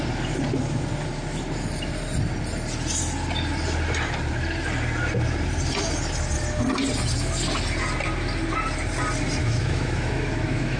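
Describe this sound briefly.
Mini excavator's diesel engine running steadily.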